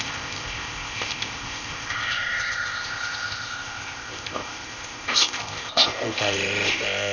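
Snails frying in oil in a metal wok, a steady sizzle. About five seconds in, a spatula starts stirring, scraping and knocking against the wok. A few short cat-like calls sound in the background.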